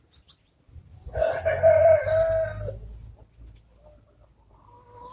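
An animal's call: one long pitched call of about a second and a half, dropping in pitch at the end, over a low rumble.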